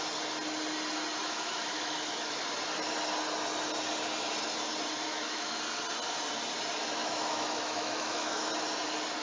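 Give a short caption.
Hoover Turbopower 4000 upright vacuum, fitted with a CWP H701 soft-nylon brush roll and a retrofit 20-blade fan on its 7-amp motor, running on carpet. It gives a steady motor hum over a rush of air.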